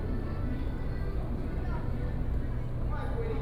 Taipei, Taiwan - Walking into the MRT
Walking into the MRT, Sony PCM D50 + Soundman OKM II
Taipei City, Taiwan, 24 May